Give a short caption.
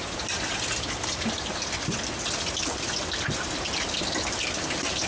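A wooden spoon stirring and scooping thick sauce in an enamel bowl, and the sauce spooned over fried fish pieces: wet, sticky sounds with many small clicks.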